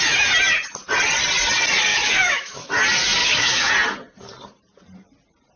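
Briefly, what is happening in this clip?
A cat being mounted by another cat yowls loudly in three long, harsh cries.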